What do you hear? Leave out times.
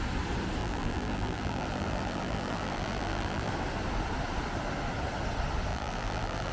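Steady noise of surf breaking on a rocky pebble beach, mixed with wind on the microphone.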